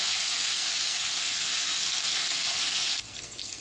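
Marinated chicken leg deep-frying in hot oil: a loud, steady sizzle that drops abruptly about three seconds in to a quieter frying with scattered crackles.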